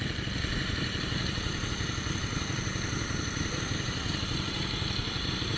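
Antique motorcycle engine idling steadily, its firing a rapid, even low pulsing.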